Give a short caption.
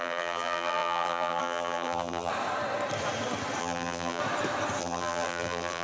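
Table tennis balls clicking off rackets and tables in a rally, with more ball clicks from neighbouring tables, over indistinct background chatter in a large hall.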